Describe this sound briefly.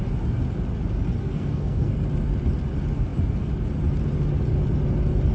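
Car engine and tyres heard from inside the cabin while driving at steady speed on a wet road: a constant low rumble with a faint steady hum.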